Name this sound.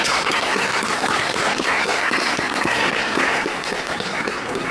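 applause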